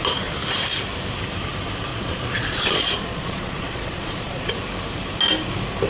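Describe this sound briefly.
Metal ladle stirring and scraping chicken and spice masala in a steel pressure cooker pot, in irregular scrapes with a few sharp clinks of ladle on pot. A faint steady sizzle of the masala frying in oil runs underneath.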